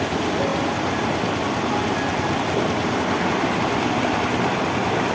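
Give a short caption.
Semeru lahar floodwater, a fast muddy torrent of volcanic sand and stones, rushing steadily over a rocky river bed; the flow is in spate and rising.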